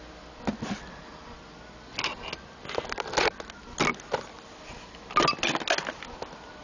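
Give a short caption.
Irregular clicks, knocks and rattles from handling a sewing machine's carrying case and the machine itself.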